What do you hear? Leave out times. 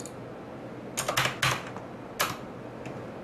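Computer keyboard and mouse clicking: scattered sharp keystrokes and clicks over a low steady hiss.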